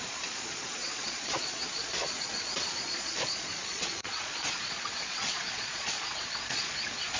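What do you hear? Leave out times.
Insects trilling steadily in repeated pulsed bursts.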